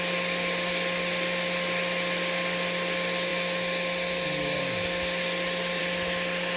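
A machine running steadily: an even whirring noise with a constant low hum and a few fixed higher whining tones, unchanged in level and pitch.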